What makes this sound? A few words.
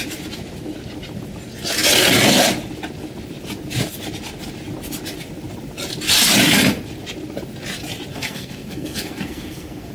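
knife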